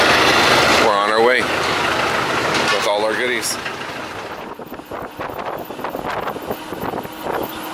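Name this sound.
vehicle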